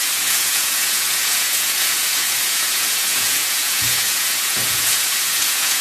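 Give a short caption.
Minced meat, onion, carrot and green olives sizzling steadily in a non-stick frying pan. A wooden spatula stirring the mixture now and then gives short scrapes and knocks against the pan.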